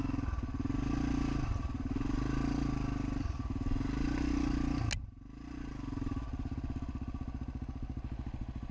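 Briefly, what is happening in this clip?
Honda XR500's single-cylinder four-stroke engine running while ridden at low speed, the revs rising and falling again and again.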